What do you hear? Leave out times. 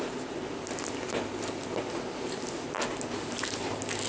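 A cat biting and chewing on catnip toys while pawing at them: a handful of irregular soft crunches and clicks.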